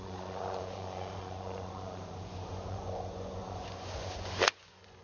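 A golfer's seven-iron swishes through the downswing and strikes the ball with one sharp crack about four and a half seconds in, over a steady low background hum that drops away right after the strike.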